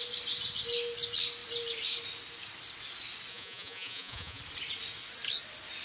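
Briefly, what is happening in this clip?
Birds chirping: many quick high chirps.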